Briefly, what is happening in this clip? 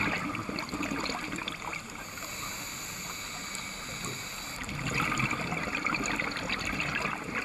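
Scuba diver breathing through a regulator, faint.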